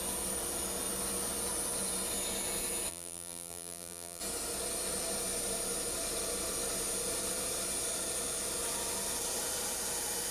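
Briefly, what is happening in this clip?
Bandsaw running steadily while its blade cuts a thick apron board along a curved layout line.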